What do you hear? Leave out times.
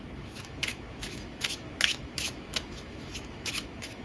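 A deck of tarot cards being shuffled by hand.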